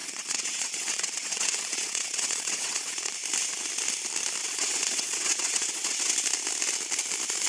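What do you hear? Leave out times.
Ground fountain firework spraying sparks from its tube, a steady dense crackling hiss.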